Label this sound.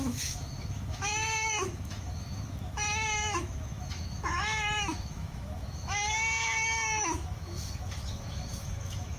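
cat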